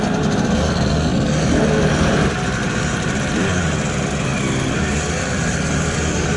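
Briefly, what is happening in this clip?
50cc moped engines running under way, with wind noise.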